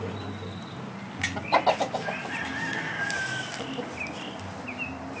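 Chickens clucking: a quick run of clucks about one and a half seconds in, then a drawn-out call, with short high chirps near the end.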